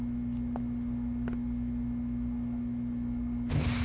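A steady low hum tone with a few faint ticks, then a short loud burst of noise near the end.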